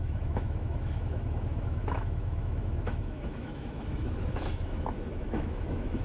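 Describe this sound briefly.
English Electric four-cylinder diesel engine of the Class 205 'Thumper' diesel-electric multiple unit running under way, a steady low drone heard from the driver's cab.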